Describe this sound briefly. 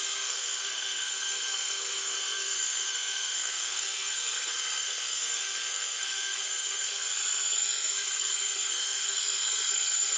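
Dremel-type rotary multi-tool running steadily at high speed, its small carving bit grinding into wood with an even, unchanging whine.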